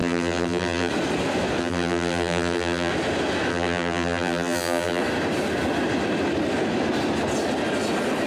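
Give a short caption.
Freight cars of a long freight train rolling past: a steady rumble and clatter of steel wheels on the rails.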